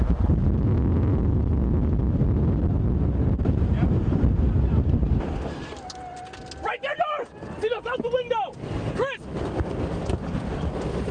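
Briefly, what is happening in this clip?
Strong storm wind buffeting the microphone as a dense low rumble.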